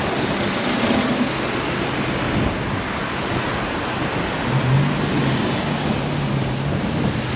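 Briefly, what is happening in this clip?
City road traffic heard from a bicycle: car and bus engines running close by.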